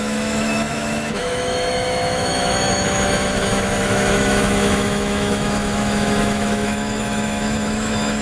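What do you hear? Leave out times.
Porsche 911 GT3 R race car's flat-six engine heard from inside the cockpit at full throttle. It changes up through the gears as speed climbs.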